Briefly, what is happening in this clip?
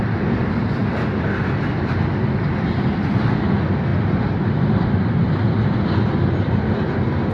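Loaded container wagons of a freight train rolling past close by: a steady rumble of steel wheels on the rails, with occasional faint clicks.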